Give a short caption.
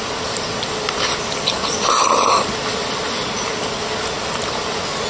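Steady buzzing of insects in woodland.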